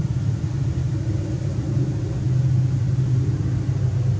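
A steady low rumble with a faint hum, unchanging throughout.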